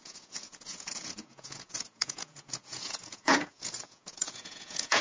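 Rustling and light clicking as a coiled cable is handled and unwound from the small tie that bundles it, with two sharper clicks about three and a half and five seconds in.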